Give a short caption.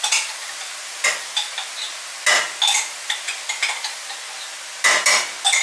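Spoon clinking and knocking against a pan as green curry paste is stirred into chicken, in scattered clusters of sharp knocks.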